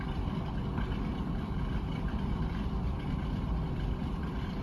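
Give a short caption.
Steady low background rumble with a faint hum.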